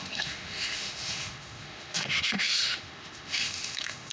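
Kitchen handling sounds at a saucepan of brine: a couple of knocks with a short rustle about two seconds in, then a light rustle near the end as dried oregano is sprinkled into the pan.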